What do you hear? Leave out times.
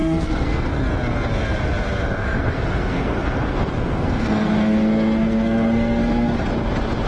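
KTM 125 SX two-stroke single-cylinder engine running hard under the rider.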